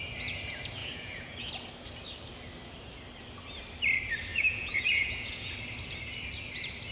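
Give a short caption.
Steady high insect chorus of crickets or cicadas.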